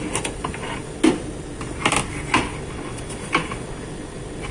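A few faint, irregular clicks and taps, five or so spread over the few seconds, the sharpest about a second in.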